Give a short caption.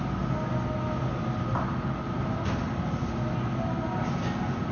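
Model train running on its overhead ceiling track, a steady rumble of wheels and motor over the hum of a large room, with a few faint short beeps and light clicks.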